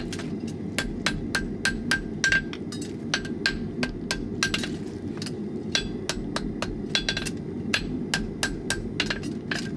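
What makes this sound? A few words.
hammer on anvil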